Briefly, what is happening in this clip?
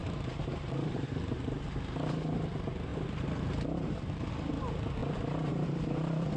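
Dirt bike engines running at low trail speed, heard close up from a bike-mounted camera.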